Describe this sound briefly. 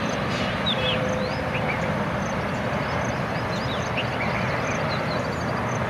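Many birds chirping and calling over a steady wash of outdoor background noise.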